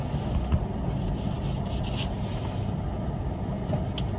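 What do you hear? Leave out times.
Steady low rumble of a car's engine and tyres rolling on a snowy road, with scattered faint clicks.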